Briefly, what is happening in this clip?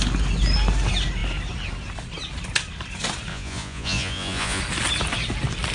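Birds chirping and calling.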